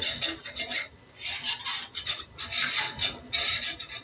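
A utensil scraping and stirring in a skillet in short repeated strokes, about two a second. Flour is being worked into the hamburger grease to make a roux for brown gravy.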